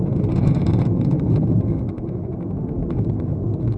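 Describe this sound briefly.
Nissan Dayz turbo kei car heard from inside the cabin: the steady hum of its 660 cc three-cylinder turbo engine mixed with tyre and road noise.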